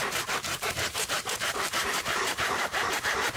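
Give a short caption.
Folding hand saw cutting through a dead, dry log, with fast, steady back-and-forth strokes of the blade rasping through the wood.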